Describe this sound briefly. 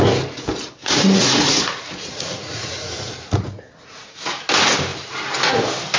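Long cardboard boxes being handled: a diamond-painting kit box and its shipping carton sliding and scraping against each other and the table, with several sharp knocks of cardboard.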